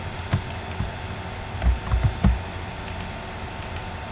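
Irregular clicks from a computer keyboard and mouse in use, about a dozen in a few seconds, with a couple of dull low thumps about two seconds in.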